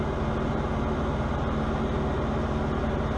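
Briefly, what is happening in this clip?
Diamond DA40 light aircraft's piston engine and propeller running at a steady cruise-climb power, an even drone heard from inside the cockpit in flight.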